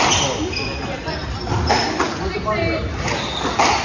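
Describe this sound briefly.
Squash rally: the ball hit by racquets and striking the court walls in an uneven series of sharp smacks.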